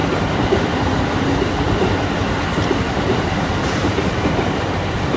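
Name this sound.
train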